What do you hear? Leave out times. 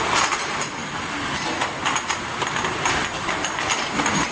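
Automatic ultrasonic bottle washing machine running with a steady mechanical hum and whining tones from its gear-and-chain drive.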